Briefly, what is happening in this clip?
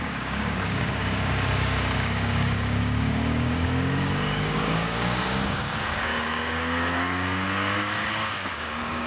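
BMW motorcycle engine heard from on board with wind rush.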